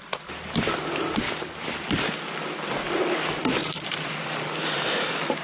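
Swedish-made axe chopping into a green, rain-wet sapling, limbing it: sharp wooden chops, three evenly spaced over the first two seconds, then a quick run of several around four seconds in.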